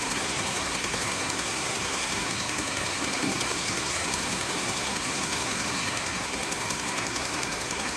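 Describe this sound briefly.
Film projector running: a steady mechanical whir with a rapid, even clatter.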